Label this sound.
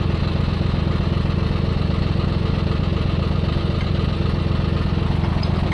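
tractor engine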